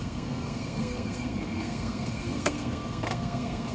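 Steady airliner cabin hum, with a sharp click about two and a half seconds in and a softer one shortly after as a seat-suite storage compartment's door and latch are worked.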